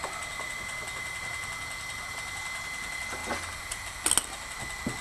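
Light clicks of a screwdriver and screws being worked on a plastic washing-machine outer tub, with a quick cluster of sharp clicks about three and a half seconds in.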